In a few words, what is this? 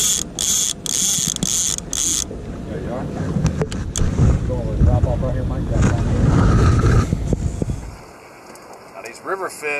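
wind noise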